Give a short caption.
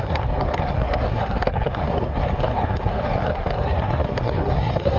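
Wind rushing over a handlebar-mounted action camera's microphone while a road bike rolls along at speed: a steady, loud, unbroken rush.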